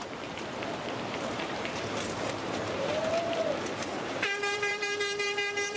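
Mountain bikes of a mass-start pack rolling past, a noisy whir with faint clicking. Almost four and a half seconds in, a horn starts one steady, loud blast.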